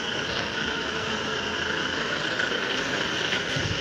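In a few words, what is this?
truck engine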